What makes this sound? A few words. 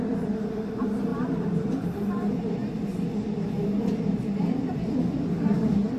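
train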